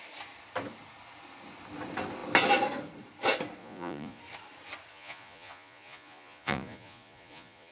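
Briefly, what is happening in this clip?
Metal saucepan of cooked spaghetti shaken and tossed on a gas stove's grate, giving a few knocks and clatters.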